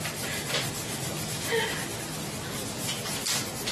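Colored pencil scratching across paper as a drawing is shaded in, with a few light ticks and a sharper one about three and a half seconds in.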